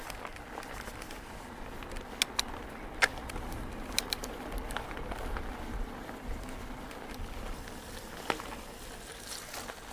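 Electric mountain bike being ridden along a lane: a steady rumble of tyres and wind on the microphone, broken by several sharp clicks and rattles as the bike jolts over the surface.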